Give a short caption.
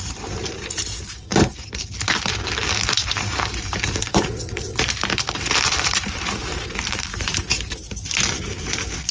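Hands crushing and crumbling blocks of plain white and dyed gym chalk: a dense, uneven run of crunching and gritty crumbling, broken by sharp snaps as harder pieces crack apart.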